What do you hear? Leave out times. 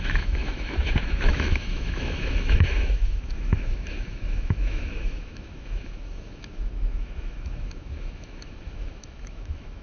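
Never Summer Proto HDX snowboard sliding and carving on packed snow: a scraping hiss of base and edges that swells with each turn.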